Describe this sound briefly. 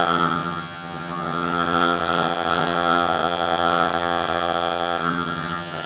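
Dirt bike engines revving, rising and falling in pitch several times.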